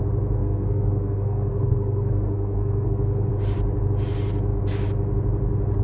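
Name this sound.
hum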